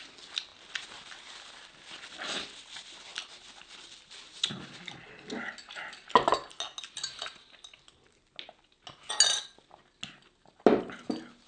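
Metal fork scraping and clinking against a disposable aluminium foil food tray, in irregular clicks and scrapes with a few louder knocks.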